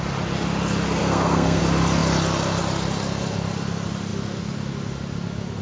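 A motor vehicle's engine running steadily, growing louder about a second in and fading away again, as of a vehicle passing by.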